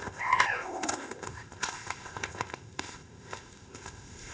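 A sheet of paper being handled, folded and pressed flat, with light crinkles and taps. About half a second in, a short pitched cry falls steadily in pitch for about a second and is the loudest sound.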